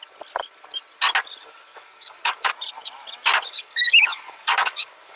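A few sharp clicks and knocks at irregular intervals, with a brief wavering high-pitched sound just before the last knock.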